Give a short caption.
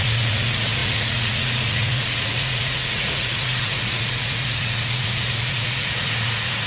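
Dump truck's diesel engine running steadily while gravel pours off the raised bed with a rushing hiss.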